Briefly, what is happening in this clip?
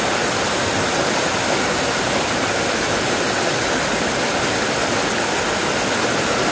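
Mountain brook spilling over a small rocky cascade: a steady rush of water.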